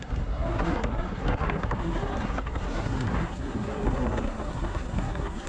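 Wind buffeting the microphone of a body-mounted action camera on a moving mountain bike, over the crunch and rattle of the tyres rolling across rocky trail, with a few sharp clicks and knocks from the bike.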